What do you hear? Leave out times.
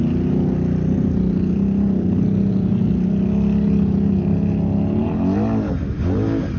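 Can-Am Renegade XMR 1000R ATV engines running at working throttle while wading through a creek, with water sloshing and spraying around the machines.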